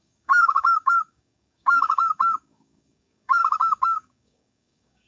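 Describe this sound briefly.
Zebra dove (perkutut) cooing.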